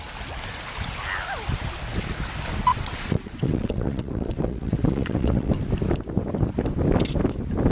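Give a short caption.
Wind buffeting the microphone in uneven, rumbling gusts over open water.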